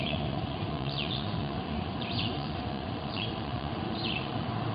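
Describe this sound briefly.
Small birds chirping.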